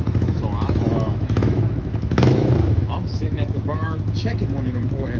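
City street noise: a steady low engine hum with people's voices over it, and a louder burst about two and a half seconds in.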